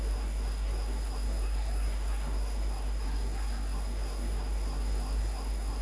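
Steady electrical mains hum picked up by the recording, with faint steady high tones over a light hiss. It holds unchanged throughout.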